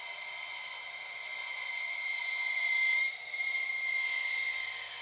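Bandsaw running with a steady high whine as its blade cuts a curve through a thick wooden block, the sound swelling toward the middle and dropping briefly about three seconds in.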